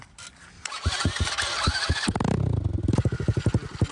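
A 125cc single-cylinder four-stroke dirt bike engine being cranked for about a second, catching a little past the middle with a short rise in revs, then idling with a loud, rapid, even exhaust beat from its silencer.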